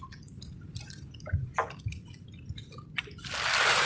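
Seawater dripping and splashing off a wet fishing net as it is hauled hand over hand into an outrigger boat: scattered small drips and patters, with a louder rush of splashing near the end.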